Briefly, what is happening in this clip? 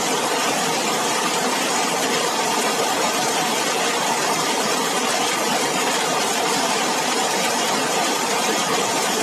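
Heavy rain falling steadily on a zinc sheet roof and splashing on wet paving: a dense, even patter that holds the same level throughout.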